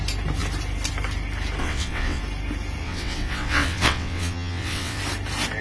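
Cardboard gift box being handled and its lid lifted off, giving scattered light taps and rustles, the loudest pair about three and a half seconds in, over a steady low hum.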